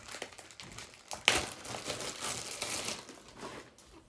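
Clear plastic wrap crinkling and crackling as it is pulled off a plastic slime container, with one sharp snap about one and a half seconds in; the crinkling dies away near the end.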